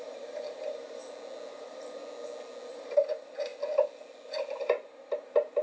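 Irregular run of about eight sharp taps and scratches on the wooden nest box, from the adult white-breasted nuthatch on the box, starting about halfway in over a steady hiss.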